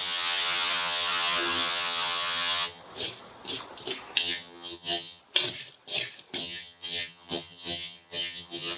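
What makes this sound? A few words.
water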